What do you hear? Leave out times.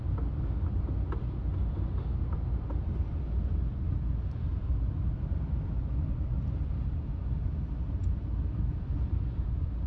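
A furnace running with a steady low rumble.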